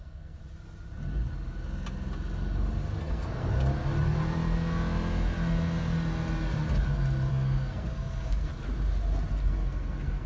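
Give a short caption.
Small three-cylinder engine of a 1993 Suzuki Carry kei truck running.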